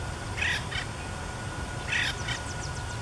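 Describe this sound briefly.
Acorn woodpecker calling.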